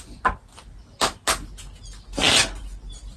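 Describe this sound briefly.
An oracle card deck being taken from its cardboard box and handled: a series of light taps and clicks of the box and cards.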